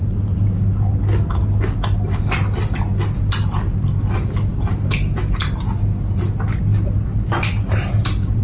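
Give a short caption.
Close-miked mukbang eating: a person chewing and biting pounded long-bean salad and raw vegetables eaten by hand, with many quick, irregular crunches and mouth clicks over a steady low hum.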